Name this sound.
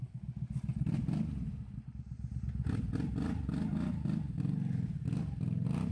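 quad engine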